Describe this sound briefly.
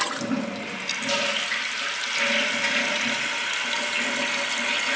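A few clicks.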